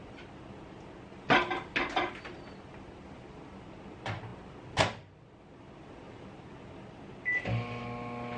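Microwave oven being loaded and shut: several sharp clacks, the loudest about five seconds in. A short beep comes near the end, and the microwave starts up with a steady hum while it melts butter.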